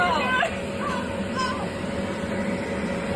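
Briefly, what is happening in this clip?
Steady hum of an inflatable bounce house's electric blower running.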